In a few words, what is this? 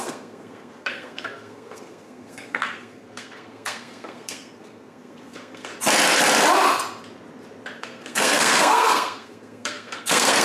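impact wrench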